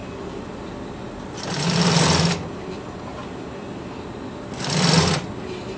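Consew industrial sewing machine stitching black vinyl in two short runs: one about two seconds in lasting about a second, and a shorter one near the end.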